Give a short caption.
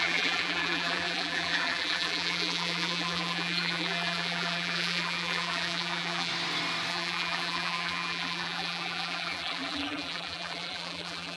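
Grain-yard machinery running with a steady drone: a low hum under a broad whirring noise that slowly grows fainter.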